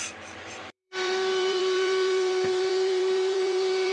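Handheld power tool's motor running at a constant speed, giving a loud, steady high whine. It starts after a short hissing noise that cuts off about half a second in.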